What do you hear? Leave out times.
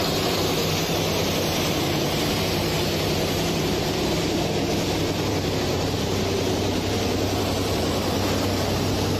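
Industrial shredding machinery running steadily while it shreds scrap into chips: a loud, constant mechanical drone over a steady low hum.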